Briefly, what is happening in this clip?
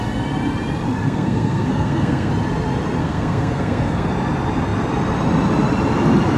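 A Skånetrafiken X61 electric multiple unit pulls out of an underground station, its motor whine rising in pitch as it speeds away.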